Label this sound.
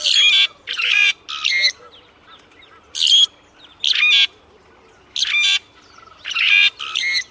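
shrike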